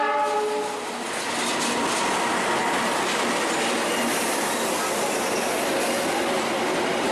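A KAI CC206 diesel-electric locomotive's horn ends about a second in, then the passenger train runs past close by with the steady noise of its wheels on the rails.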